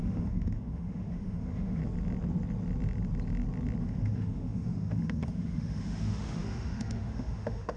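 Wind rushing over the microphone of a bike-mounted action camera while riding, with a steady low rumble of road-bike tyres on tarmac. A few short sharp clicks come in over the second half.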